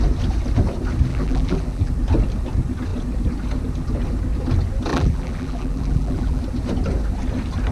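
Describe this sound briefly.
Small outboard motor running steadily at trolling speed, a low rumble and hum, with wind noise on the microphone.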